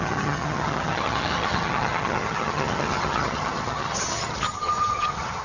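A bus running past on the road with engine and tyre noise. Near the end come a brief hiss and a short high squeal.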